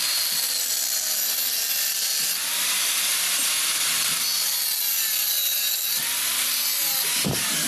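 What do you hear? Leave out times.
Angle grinder running under load, its disc grinding a steel rod.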